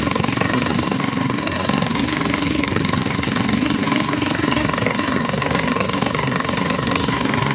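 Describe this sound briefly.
Small garden tractor engine idling steadily, with a thin steady whine on top.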